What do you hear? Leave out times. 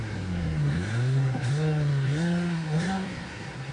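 2009 Ford Mustang's 4.0-litre V6 heard at the stock exhaust tailpipe.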